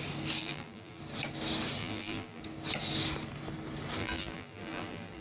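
A sharp kitchen knife slicing raw asparagus into thin strips. The cuts come as a handful of short, crisp knife strokes spaced unevenly about a second apart, with soft scraping between them.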